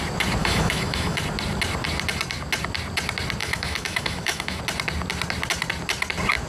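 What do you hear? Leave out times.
A thin cane strip (fire thong) sawn rapidly back and forth under a split log to make fire by friction.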